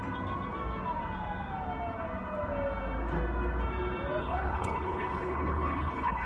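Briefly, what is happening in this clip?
Emergency vehicle sirens.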